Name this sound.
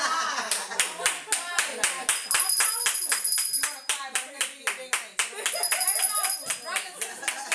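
clapping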